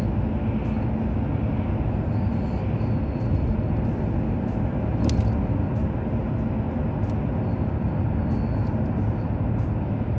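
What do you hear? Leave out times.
Steady road and engine noise of a moving car heard from inside the cabin, with a faint steady hum.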